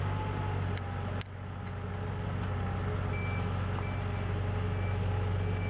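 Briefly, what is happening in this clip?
Diesel engines of a mini excavator and a Cat 216 skid steer running steadily under work.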